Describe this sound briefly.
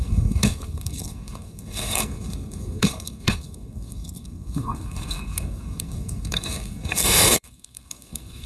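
Large knife cutting garlic cloves on a wooden block: sharp, irregular knocks of the blade against the wood, with rustling and crinkling between the strokes.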